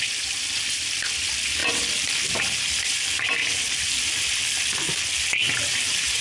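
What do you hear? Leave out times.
Butter sizzling as it melts and fries in a stainless steel wok, with a metal ladle scraping and clinking against the wok as it is stirred.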